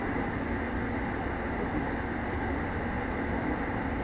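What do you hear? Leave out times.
Meitetsu 1000 series motor car Mo 1066 running at speed, heard from inside the car: a steady rumble of wheels on rail under a constant hum, with a few brief rattles and swells.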